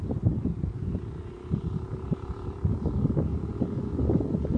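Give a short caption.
Wind buffeting the microphone.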